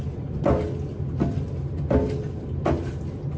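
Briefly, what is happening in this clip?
A small spice bottle being shaken and tapped over raw steak to sprinkle seasoning.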